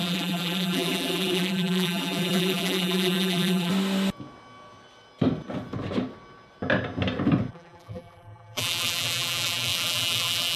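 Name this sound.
grinder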